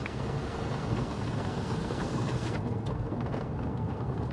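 Ford Fiesta's engine pulling steadily up a gravel hill, with the tyres rumbling over the loose stones, heard from inside the car.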